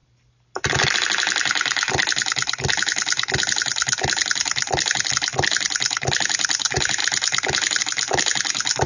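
Hand-built solenoid-driven hit-and-miss model engine running: rapid metallic clicking and clattering of the coil, plunger and linkage, hitting and missing. The sound starts abruptly about half a second in.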